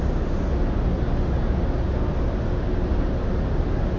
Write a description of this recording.
Zoom H6 + 2 Earsight mics. Bus central station and there... a beautiful atmosphere is created under the large roof. Taken at a quiet time with little traffic.